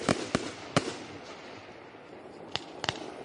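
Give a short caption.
Fireworks display.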